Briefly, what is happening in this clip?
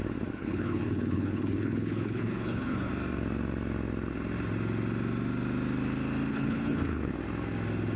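Triumph Scrambler 1200 XC's 1200 cc parallel-twin engine heard from the rider's seat.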